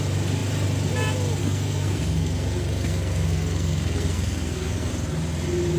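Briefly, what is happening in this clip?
Auto-rickshaw engine running steadily as the rickshaw drives along, with wind and road noise through its open sides.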